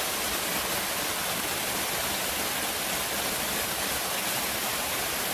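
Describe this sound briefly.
Steady rush of whitewater from a mountain river tumbling over rocks in small cascades into a pool.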